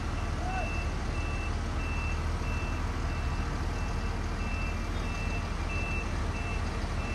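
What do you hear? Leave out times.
Heavy vehicle engine running with a steady low rumble.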